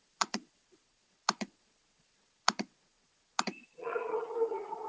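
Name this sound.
computer mouse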